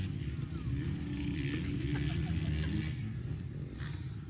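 Dirt bike engine running, its pitch rising and falling a little.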